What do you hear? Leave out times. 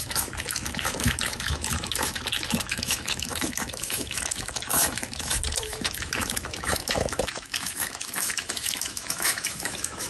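A litter of Shiba Inu puppies lapping and slurping soaked kibble from a stainless steel feeding dish: a quick, irregular patter of small wet laps and clicks.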